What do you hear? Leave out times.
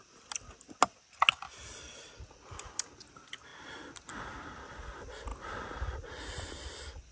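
A person chewing mouthfuls of cooked snake from a soup with bamboo shoots, with scattered sharp clicks of a metal spoon.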